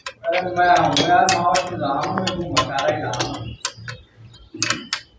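Metal clicks and taps of a spanner working the nuts on a steel dish-antenna wall bracket as its bolts are tightened.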